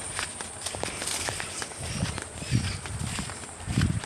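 Slow footsteps over dry fallen sugarcane leaves and grass, soft thuds with light crackling of the dry leaves, and one sharp click about a second in.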